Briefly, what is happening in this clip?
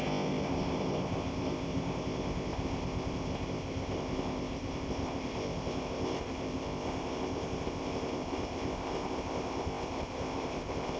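Car driving at speed on a race track: a steady rush of wind and road noise, with the car's engine running beneath it.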